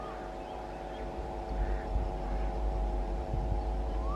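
Freight train rolling slowly past: a low rumble that swells about two seconds in, under a steady hum and a few faint knocks from the wheels. A bird chirps faintly near the start and again near the end.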